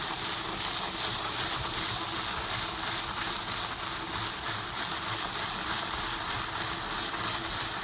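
Rubber-gloved hand rubbing powdered cleaner into a carpet: a faint, steady scrubbing that stops about a second before the end. A single sharp tap follows.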